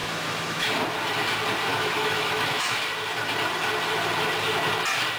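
Jet boat's engine running on its trailer, going up to a louder, higher-pitched run about half a second in and holding there.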